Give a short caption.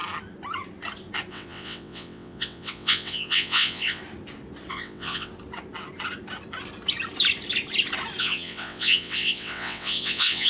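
Pet budgerigars chirping and warbling in their cage.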